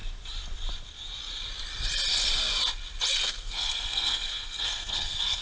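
ARRMA Siren 6S BLX RC truck's brushless motor whining at speed, with gravel scraping under its tyres. The sound swells about one and a half seconds in and holds two sharp knocks near the middle. A low wind rumble on the microphone sits underneath.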